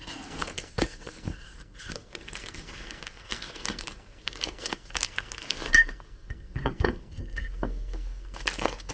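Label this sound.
plastic packaging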